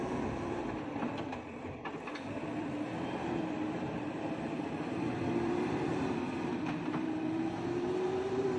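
JCB backhoe loader's diesel engine running as the machine drives with a loaded front bucket of earth; the engine note drifts slowly up and down in pitch, with a few clanks.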